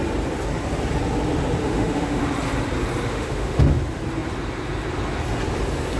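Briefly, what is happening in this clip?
Scania R tractor unit's diesel engine idling with a steady low rumble.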